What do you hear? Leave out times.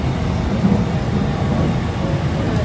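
A moving train's steady running rumble, heard from inside the carriage, with occasional light knocks.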